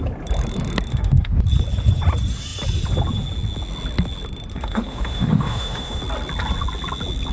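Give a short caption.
Light-tackle spinning reel being cranked, its gears whirring and clicking in quick irregular ticks as line comes in against a hooked fish on the bent rod. A steady low rumble runs underneath.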